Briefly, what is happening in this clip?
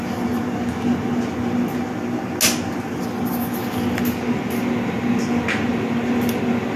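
A faint, steady low hum with a few light clicks.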